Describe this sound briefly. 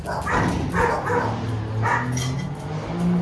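A dog barking in short calls, several times over.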